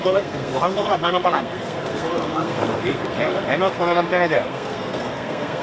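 Crowd murmur: several voices talking at once and overlapping, no words standing out, over a steady background hiss.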